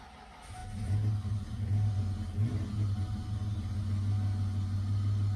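Ford Fox-body Mustang engine cranking briefly, then catching under half a second in and running, uneven for a couple of seconds before settling to a steady idle. It is the first start on a newly installed MegaSquirt 2 standalone ECU running an untuned base map.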